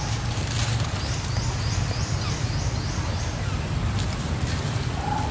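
Outdoor ambience: a steady low rumble with a bird singing a run of about eight short, high, falling notes during the first few seconds, plus a few faint clicks.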